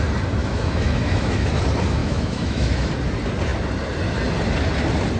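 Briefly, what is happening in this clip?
Double-stack container train rolling past close by: a steady rumble of steel wheels on rail, with frequent clicks as the wheels cross rail joints.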